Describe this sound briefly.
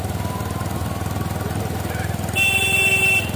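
A motorcycle engine running steadily.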